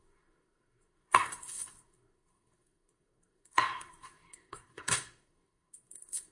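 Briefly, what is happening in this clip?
Garlic cloves being peeled by hand at a kitchen counter: faint rustling and ticks of papery skin, broken by about five sharp knocks and clinks of cloves and peel against a plate and cutting board.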